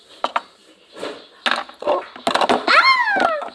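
Hard plastic toy pieces knocking a few times as dolls and dollhouse parts are handled, with a quick cluster of knocks near two and a half seconds in. Near the end a child's voice slides down in pitch in one drawn-out exclamation.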